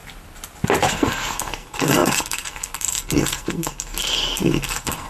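Paper packaging crinkling and rustling as it is handled, with a sharp tap a little over half a second in.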